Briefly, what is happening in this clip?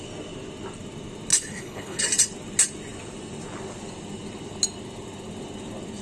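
Metal serving tongs and dishes clinking at a stainless steel buffet chafing dish: a handful of sharp clinks.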